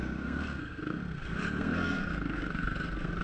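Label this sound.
dirt bike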